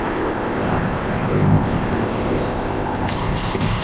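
Street traffic with a motor vehicle engine running steadily for about three seconds, then giving way to a general rush of road noise.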